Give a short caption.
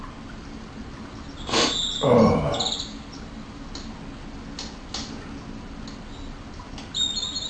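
Coloured pencil working on drawing paper, with faint light scratches and taps.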